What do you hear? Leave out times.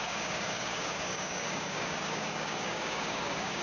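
Steady, loud rushing roar of film-set storm effects: water pouring and spraying from the effects rigs, mixed with an engine-like drone.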